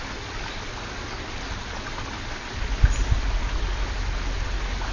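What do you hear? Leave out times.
Mountain stream rushing over rocks in a steady, even wash of water.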